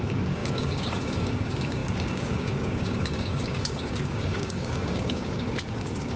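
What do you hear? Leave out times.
Eggs deep-frying in hot oil in a wok: a steady sizzle with scattered sharp pops and crackles over a low rumble.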